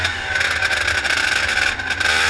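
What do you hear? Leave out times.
Close-up motocross bike engine, a classic twinshock, revving hard with its pitch climbing and dropping back again and again, as under full acceleration through the gears.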